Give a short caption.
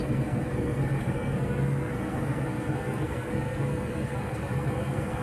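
Manual car's engine and road noise heard from inside the cabin, cruising steadily in third gear.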